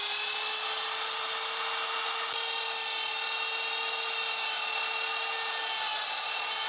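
Electric die grinder running at a steady high whine, its homemade carving bit grinding into the wood.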